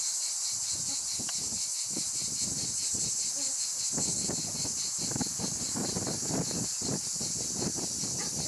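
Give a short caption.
Twenty-day-old Petit Basset Griffon Vendéen puppies shuffling and rustling about on blankets.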